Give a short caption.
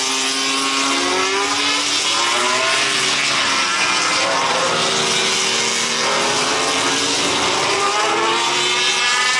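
Racing motorcycles running at speed past the trackside, several engines overlapping, their pitch rising and falling as they come and go and rev through the corner.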